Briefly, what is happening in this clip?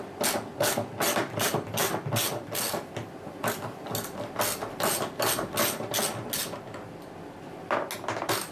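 Socket ratchet clicking in quick runs with short pauses between, as bolts around the rim of a washing machine's plastic outer tub are undone to split the tub halves.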